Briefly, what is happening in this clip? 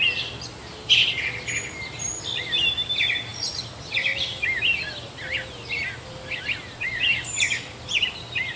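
Small birds chirping busily in quick, short notes with occasional thin whistles, over a faint steady background.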